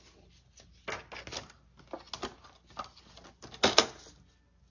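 Laminated sheets and a plastic slide paper trimmer being handled: a string of light clicks and rustles, with two sharp plastic clacks about four seconds in.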